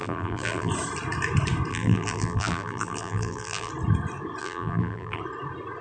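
Hands handling an electric toothbrush and its plastic packaging: crinkling wrapper and small clicks, busiest in the first few seconds, with soft knocks of handling over a steady background noise.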